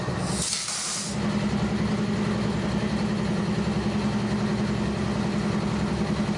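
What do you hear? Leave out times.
Diesel locomotives rumbling at a station platform.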